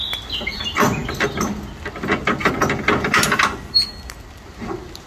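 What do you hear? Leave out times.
Galvanised steel support leg and frame of a cable winch trailer being worked by hand: a series of metal clanks and rattles.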